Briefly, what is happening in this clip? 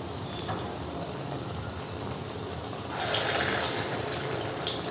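Onion dal vadas deep-frying in oil over a high flame: a steady sizzle with scattered small crackles and pops.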